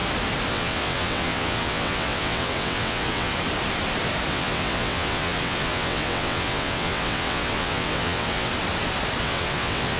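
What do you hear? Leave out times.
Steady, loud static hiss like white noise, unchanging throughout, with no engine or drilling sound to be picked out in it.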